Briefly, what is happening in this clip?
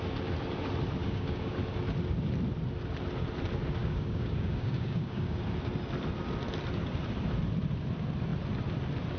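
Machinery drone of the lake freighter Herbert C. Jackson passing close.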